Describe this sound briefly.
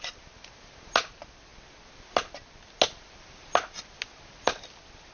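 Cleaver chopping a raw chicken into pieces on a round wooden chopping block.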